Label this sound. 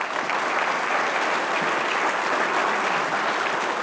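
audience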